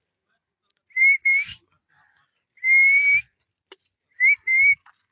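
A person whistling close by in five notes at one steady, slightly rising pitch: two short, one longer, then two short. It is a call to get a sleeping tiger to wake and come over.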